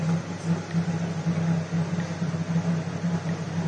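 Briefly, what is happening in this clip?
A steady mechanical hum with a hiss over it, like a fan or appliance motor running in the room.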